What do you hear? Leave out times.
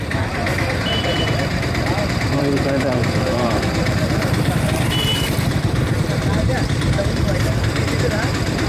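Outdoor ambience: indistinct voices in the background over a steady low rumble, with a few brief high-pitched tones.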